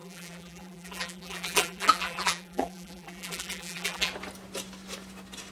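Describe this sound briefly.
Thin aluminium reflector pan of an air fryer clattering and clicking against its plastic housing as it is handled and seated.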